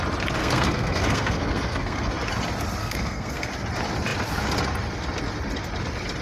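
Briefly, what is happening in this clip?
Vehicle driving slowly on a dirt road, heard from inside the cab: a steady low engine and tyre rumble, with scattered small clicks and rattles from the rough surface.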